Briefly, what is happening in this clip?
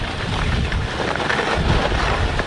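Wind rumbling on the microphone of a camera carried by a moving skier.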